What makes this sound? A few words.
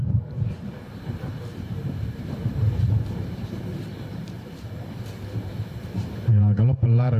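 voice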